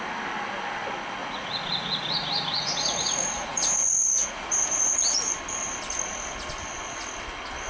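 Birds chirping: a quick run of rising chirps, then a high, thin trill in several stretches, loudest about four seconds in.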